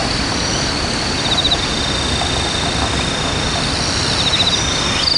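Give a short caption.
Insects trilling steadily in a high, pulsing drone.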